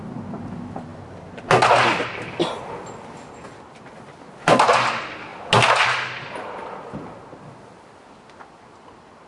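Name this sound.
pistol shots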